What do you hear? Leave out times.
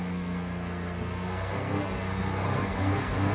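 2016 Honda Pilot's 3.5-litre V6 running at a steady, too-high idle just after start-up.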